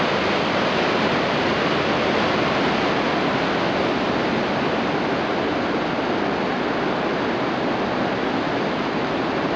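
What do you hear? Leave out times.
Iguazu Falls' cascades: a steady, unbroken rush of falling water that holds the same level throughout.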